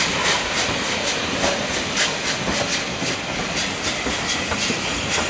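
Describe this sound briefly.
Steam train passing along the platform: a loud steam hiss as the locomotive goes by.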